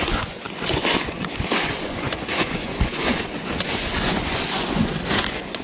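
Footsteps crunching through dry fallen leaves and brushing past twigs, in a quick, irregular run of crackles.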